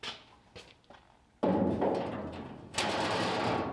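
Sheet-steel floor panel being set into a steel floor frame: a sudden loud metal clatter about one and a half seconds in that fades over about a second, then a harsh scraping rattle in the last second that stops abruptly.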